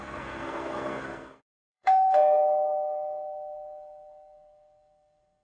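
A steady engine drone from the airship overhead cuts off suddenly about a second in. After a short gap, a two-note ding-dong chime sounds, high then lower, and rings away over about three seconds.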